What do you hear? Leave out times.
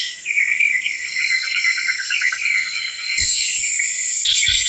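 Tropical forest insect chorus.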